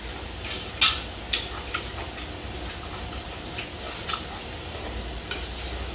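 Eating sounds: chewing with irregular sharp clicks, and a metal spoon working in a stainless steel bowl, over a steady low hum.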